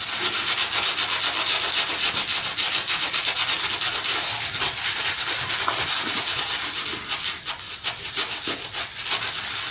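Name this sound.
shaving brush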